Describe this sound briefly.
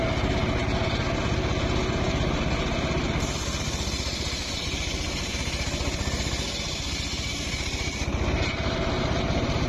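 Homemade engine-driven circular sawmill running, its large blade ripping lengthwise through mahogany logs. The steady engine-and-blade noise changes abruptly several times.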